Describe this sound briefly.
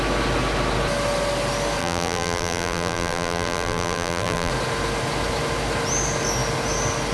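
Lorry-mounted hydraulic crane running steadily while lifting a shipping container, a level whine over its engine.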